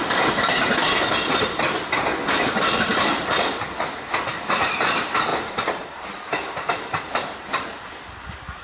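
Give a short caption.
Tobu 100 series 'Spacia' electric limited-express train pulling away and running past.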